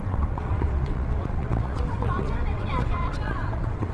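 Outdoor tennis court ambience: a steady low rumble with indistinct voices, and a few faint knocks that fit tennis balls being hit during a doubles rally.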